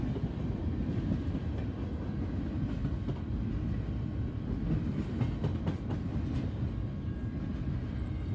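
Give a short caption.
Covered hopper cars of a freight potash train rolling past: a loud, steady rumble of steel wheels on rail with clicks over the rail joints.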